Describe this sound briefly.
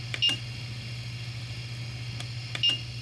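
Two short beeps, each with a click, from a 3D printer's control-panel beeper as a print is being started.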